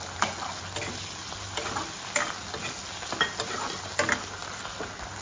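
Potatoes with onion and mustard seeds sizzling in plenty of hot oil in a kadai, while a metal ladle stirs them and scrapes and clinks against the pan about once a second.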